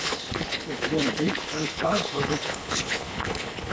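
Footsteps walking on a tarmac road, with a voice talking indistinctly over them.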